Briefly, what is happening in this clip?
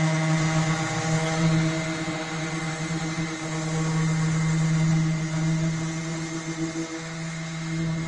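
Electric orbital sander running at a steady speed, its pad sanding a fibreglass skateboard deck: a steady motor hum with an abrasive hiss.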